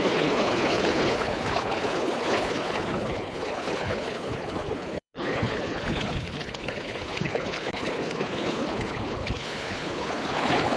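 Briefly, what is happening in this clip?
Ocean surf washing against a rocky shoreline, with wind buffeting the microphone.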